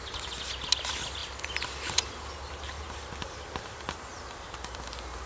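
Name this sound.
bird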